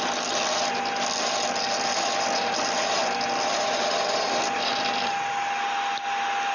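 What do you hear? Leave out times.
Power drill running at a steady pitch while its bit bores into wood, with a rasping cutting noise over the motor whine.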